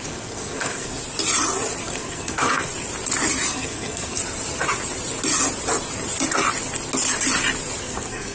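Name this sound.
stirring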